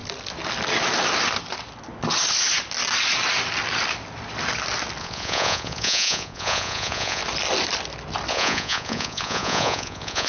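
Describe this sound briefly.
Plastic crash-wrap film being peeled off a boat hull and bunched up, crinkling and rustling in irregular bursts.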